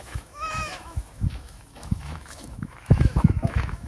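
A farm animal gives one short, wavering bleat about a second in. Near the end comes a quick run of loud, close rustling and knocks from the livestock at the hay feeder.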